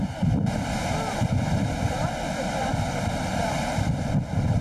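Wind buffeting the microphone on the open deck of a cruise ship running near top speed, over the steady rush of the sea churned up in the wake.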